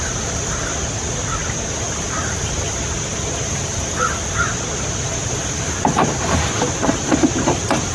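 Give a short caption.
Motor oil gurgling faintly as it pours from a plastic jug through a funnel, in a run of short glugs.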